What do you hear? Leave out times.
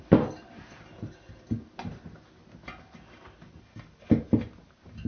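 Hand work on a Piaggio Ciao moped's spoked wheel, fitting the inner tube and tyre: irregular knocks and rubber rubbing on the rim.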